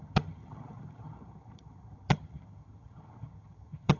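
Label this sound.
fireworks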